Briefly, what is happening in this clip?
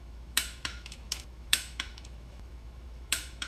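Torque wrench on the exhaust manifold nuts, being brought to 50 foot-pounds: sharp metallic clicks come in scattered groups, a dozen or so in all, over a low steady hum.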